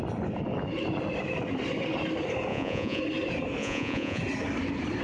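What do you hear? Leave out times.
Double-stack intermodal freight cars rolling past close by: a loud, steady rumble of steel wheels on the rails with thin squealing tones wavering above it.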